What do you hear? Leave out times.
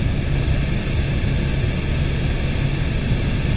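Helicopter cabin noise in steady cruise.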